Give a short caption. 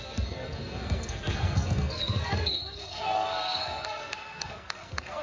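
Basketball game in play on a hardwood gym court: a ball bouncing and dribbling, with players' and spectators' voices throughout, echoing in a large hall.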